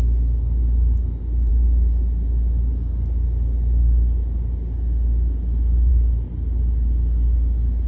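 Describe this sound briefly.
Kitten purring close to the microphone: a steady low rumble that swells and eases with each breath. Faint brushing sounds come from a hand stroking its fur.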